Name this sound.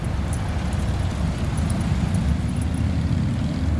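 wind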